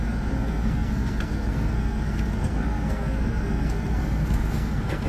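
Steady low rumble inside the cabin of a Boeing 787-9 airliner taxiing with its engines at low power, with a couple of faint clicks.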